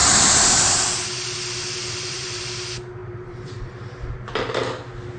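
Air rushing out of a 13-inch tubeless electric scooter tyre through its valve stem as the valve core is taken out: a loud hiss that starts suddenly, eases after about a second and a half and stops about two and a half seconds in. A brief rustle follows near the end.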